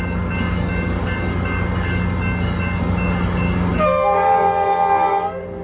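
A pair of F40PH diesel locomotives running steadily as they pull a passenger train in, their EMD 16-cylinder two-stroke diesels droning. About three and a half seconds in, an air horn sounds one blast of several notes at once, lasting about a second and a half.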